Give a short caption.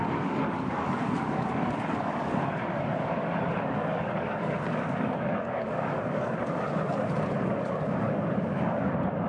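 Jet noise from F/A-18 Hornet fighters flying past.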